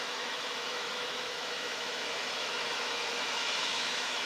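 Boeing 737-800's CFM56-7B turbofan engines running at high power as the jet rolls along the runway: a steady jet noise with a faint hum under it, growing a little louder and brighter about three seconds in as the aircraft comes abeam.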